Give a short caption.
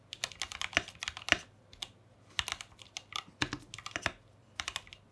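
Typing on a custom 96-key mechanical keyboard with lubed Gateron Ink V2 Black linear switches, an aluminium plate and PBT keycaps: quick runs of keystroke clacks broken by brief pauses.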